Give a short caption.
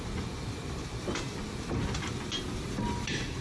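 Steel wheels of an old streetcar rolling slowly through a newly laid track switch: a low rumble broken by several sharp clanks and clicks as the wheels cross the joints.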